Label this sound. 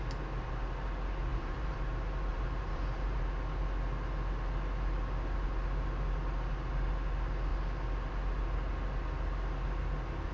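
fan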